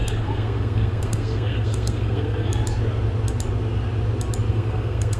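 Light clicks of typing on a computer keyboard, mostly in quick pairs about once a second, over a steady low hum.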